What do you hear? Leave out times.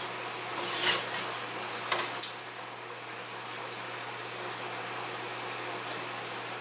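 White ceramic Corningware baking dish clinking and scraping on the oven's wire rack as it is lifted out of the oven.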